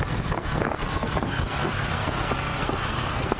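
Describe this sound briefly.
Riding in traffic on a motor scooter: wind rushes and buffets over the microphone with road and engine noise.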